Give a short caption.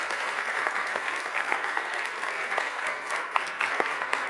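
Lecture audience applauding steadily: many hands clapping in a dense, even patter.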